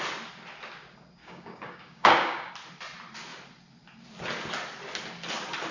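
Handling of a Tesla Model 3 plastic front bumper cover on plastic sheeting: rustling and small knocks, with one sharp knock a little over two seconds in, the loudest sound.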